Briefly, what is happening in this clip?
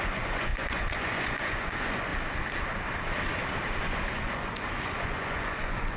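Mountain bike ridden fast over a bumpy grass and dirt track: steady wind noise on the microphone with tyre rumble and scattered rattling clicks from the bike over the bumps.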